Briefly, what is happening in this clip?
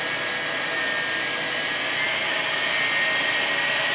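Black+Decker electric hand mixer running with its beaters in cake batter in a glass bowl: a steady motor whine with a whirring churn.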